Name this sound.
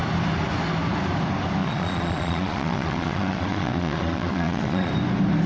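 street traffic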